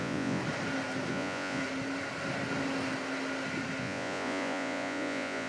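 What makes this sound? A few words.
machine hum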